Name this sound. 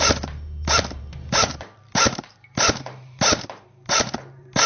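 airsoft gun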